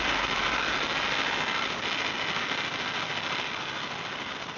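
Donzi 43 ZR powerboat's engines running, a steady mechanical sound that fades away gradually.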